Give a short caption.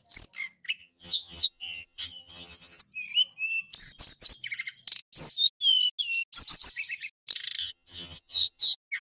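Male hill blue flycatcher (sulingan gunung) singing: a near-continuous string of high, clear whistled phrases that swoop up and down, broken by short pauses.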